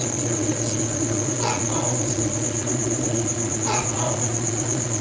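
A cricket chirping in one steady, high, unbroken trill.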